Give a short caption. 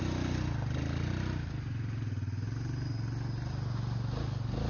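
ATV engine running steadily as the four-wheeler drives along a dirt road.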